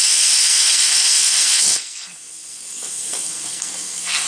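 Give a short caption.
Hypertherm Powermax 30 plasma cutter cutting quarter-inch steel: a loud, steady hiss of the arc and air.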